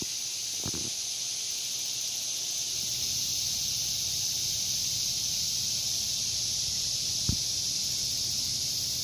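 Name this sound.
bee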